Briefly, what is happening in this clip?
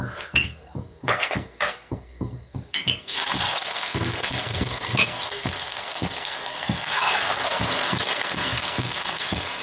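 Batter-coated cauliflower florets deep-frying in hot oil in a steel kadai.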